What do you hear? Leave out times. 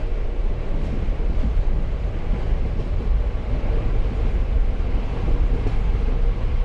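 Moving PKP Intercity passenger train heard from inside the carriage.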